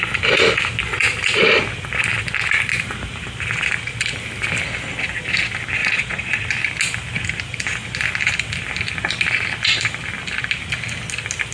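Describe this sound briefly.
Calico kitten eating cat food from a ceramic dish: faint, quick clicks of chewing.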